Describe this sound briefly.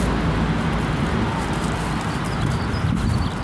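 Park ambience.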